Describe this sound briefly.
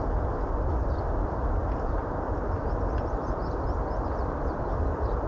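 Steady noise of wind and sea with a fluctuating low rumble, and faint, short high chirps scattered through it.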